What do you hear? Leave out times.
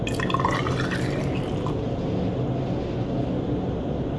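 Water pouring and dripping from a cut-open 2-liter plastic soda bottle into a tall plastic graduated cylinder, the water drained off to measure the bottle's volume between marks.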